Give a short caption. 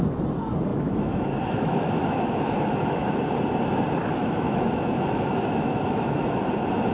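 Storm-force wind roaring steadily.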